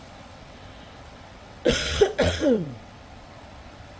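A person coughing twice in quick succession about two seconds in: two loud, harsh coughs about half a second apart.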